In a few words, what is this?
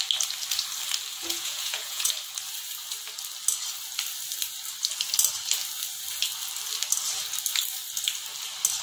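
deep frying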